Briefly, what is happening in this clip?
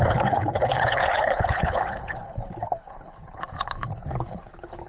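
River water heard underwater through a submerged camera: a steady rushing with gurgling and bubbling, broken by dull knocks and thuds as hands move over the rocky bottom.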